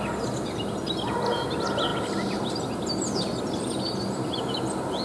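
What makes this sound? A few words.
songbird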